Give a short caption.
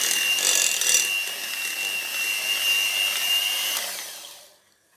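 Electric hand mixer running at low speed, its beaters whisking icing sugar into butter-and-cocoa frosting.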